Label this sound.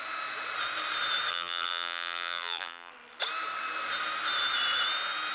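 cordless drill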